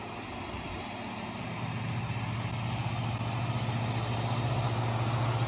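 1972 Ford Mustang Grande's engine idling with a steady low hum that grows louder about one and a half seconds in. The engine is running on a cold start after sitting unused, on a high idle that the owner means to knock down.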